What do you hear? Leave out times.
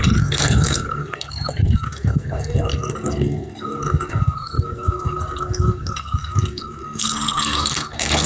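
Water running from a garden hose spray nozzle, splashing and dripping, with three louder splashes.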